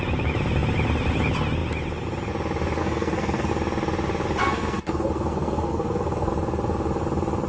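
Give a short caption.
Girder launcher's machinery running steadily: an even engine drone with steady humming tones.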